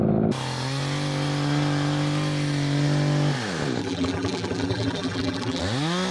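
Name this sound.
chainsaw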